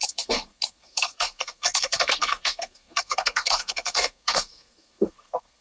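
Typing on a computer keyboard: a quick run of keystrokes lasting about four seconds, then two more single taps near the end.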